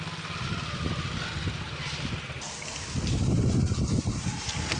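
Wind buffeting the phone's microphone as an uneven low rumble that gets louder about three seconds in, over the slosh of floodwater being waded through.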